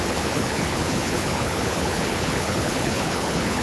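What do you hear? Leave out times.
Mountain river rapids rushing over boulders: a steady, even roar of fast white water.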